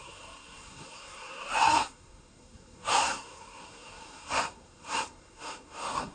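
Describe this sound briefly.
Realacc X210 racing quadcopter's brushless motors throttled in short bursts on a 3S battery during line-of-sight flying.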